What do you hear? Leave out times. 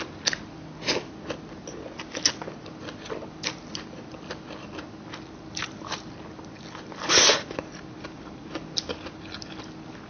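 Close-up eating sounds: chewing and biting.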